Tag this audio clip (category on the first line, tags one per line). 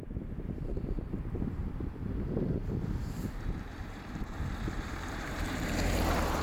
Sound effects > Vehicles
car
traffic